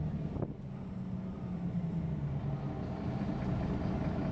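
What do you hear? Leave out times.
A 2001 Mercedes-Benz Citaro city bus's OM906hLA six-cylinder turbodiesel, heard from inside the passenger cabin while driving. The engine note rises and falls repeatedly.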